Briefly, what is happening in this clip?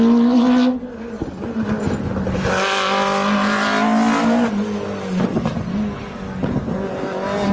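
VW Golf 2 race car's engine at full throttle through a cone slalom. The pitch climbs through the gears, drops sharply at each shift and falls away briefly when the driver lifts off.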